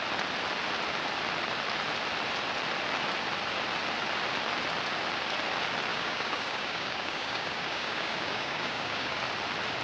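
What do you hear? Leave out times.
Fairly heavy rain falling steadily.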